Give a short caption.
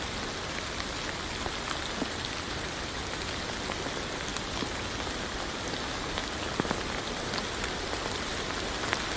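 Steady rain falling, with scattered sharper ticks of individual drops hitting.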